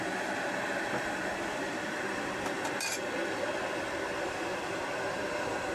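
Steady hissing noise of the stove heating a large aluminium kadhai of milky masala water toward a boil for upma, with one short metallic clink about two and a half seconds in.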